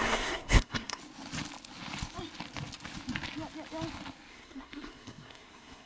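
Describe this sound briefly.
Wordless voice sounds from the riders.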